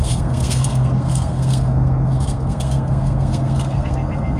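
Dry leaves and peanut shells rustling and crackling in short irregular bursts as a fox squirrel forages and grabs peanuts, over a steady low hum.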